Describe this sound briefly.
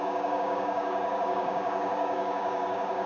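Hotpoint Ultima WT960 washing machine spinning its empty drum at about 800 rpm on an intermittent spin between rinses: a steady motor whine.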